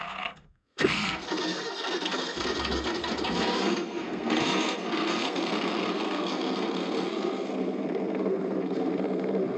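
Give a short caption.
Reely V8 sound module's loudspeaker playing a simulated V8 engine.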